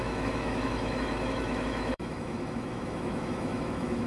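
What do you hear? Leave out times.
CNC horizontal boring mill's cutter taking a finishing cut on a large steel wheel hub: a steady machining noise with several held, ringing squeal tones.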